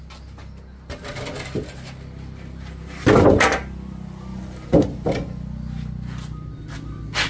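Heavy wooden planks being dragged and set down on a concrete floor: a scrape, then a loud wooden thud about three seconds in, followed by a few smaller knocks.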